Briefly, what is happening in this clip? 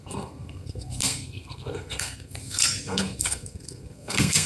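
A smartphone being handled on a table.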